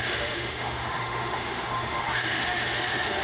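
KitchenAid tilt-head stand mixer running steadily, its motor humming and whining as the beater mixes eggs, vanilla and lemon juice into creamed cookie dough. The whine steps up a little about halfway through.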